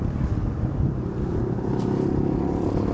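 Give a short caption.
A vehicle engine running steadily, with low, even engine tones throughout.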